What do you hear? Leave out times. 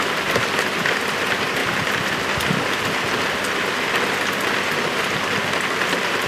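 Heavy rain falling steadily, an even rush made of many fine drop impacts.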